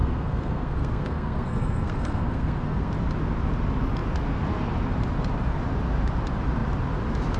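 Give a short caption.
Downtown street traffic: a steady low rumble of passing cars with no break, and a scattering of faint clicks above it.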